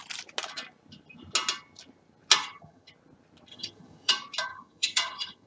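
Spoke wrench working the nipples of a spoked motorcycle wheel during tensioning: irregular sharp metal clicks and light clinks, about a dozen, as the tool is fitted and turned on each nipple.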